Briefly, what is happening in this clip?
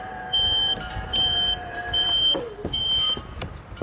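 Ryobi electric riding lawn mower's motors running with a steady whine and blade noise.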